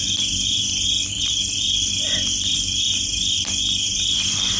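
Crickets chirping in a steady, evenly pulsing chorus, with a single sharp click about three and a half seconds in.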